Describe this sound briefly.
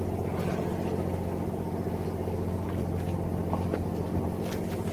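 Fishing boat's engine running steadily at sea, a low, even hum.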